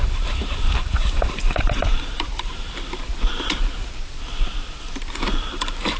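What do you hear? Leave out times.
Riveted metal ferret carry box being opened and handled.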